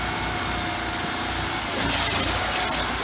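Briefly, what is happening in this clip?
Farm machinery engines running steadily: the small gas engine on an inline bale wrapper and a tracked skid-steer loader handling round bales.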